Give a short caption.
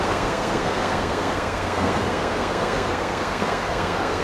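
The Kern River in flood, running high and fast.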